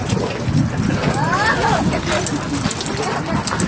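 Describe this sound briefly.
A dog whining and vocalizing in drawn-out calls that slide up and down in pitch, a few at a time, over a constant low background murmur.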